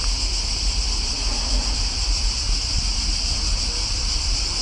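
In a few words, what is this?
cicadas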